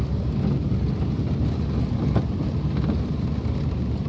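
Steady low rumble of a car being driven, heard from inside the cabin: engine and road noise.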